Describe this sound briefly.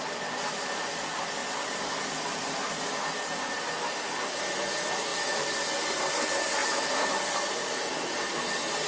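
Rotovac rotary carpet extraction machine running steadily.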